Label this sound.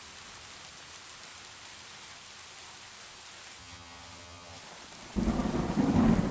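thunderstorm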